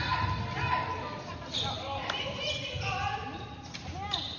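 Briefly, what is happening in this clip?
A basketball being dribbled and bounced on a wooden sports-hall floor during play, echoing in the large hall, amid players' and spectators' voices and calls.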